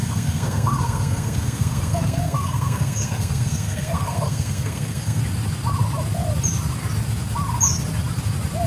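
A bird calling over and over outdoors: a short rising call repeated roughly every one and a half seconds, with a few faint high chirps and a steady low rumble underneath.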